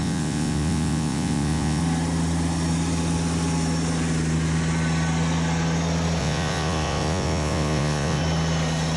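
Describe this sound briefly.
Kubota BX1870 compact tractor's three-cylinder diesel engine running at a steady, even pitch while plowing snow.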